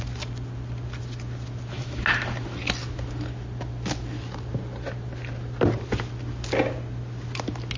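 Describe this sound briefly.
Foil-wrapped Obsidian football card pack and its packaging being handled.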